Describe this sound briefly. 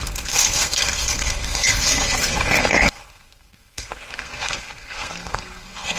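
Aluminium foil and plastic sheet crinkling under hands handling a marinated whole chicken.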